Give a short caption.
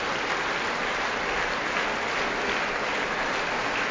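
Concert audience applauding steadily, a long ovation filling the hall.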